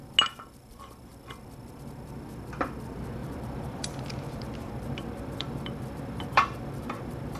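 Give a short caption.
Steel plates and clamps clinking and knocking against a steel I-beam as a bracket is positioned and clamped: about nine sharp metal clinks, spaced irregularly.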